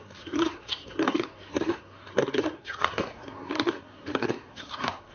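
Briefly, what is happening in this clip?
A person biting and chewing chunks of hard clear ice.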